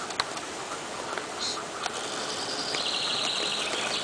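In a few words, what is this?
bird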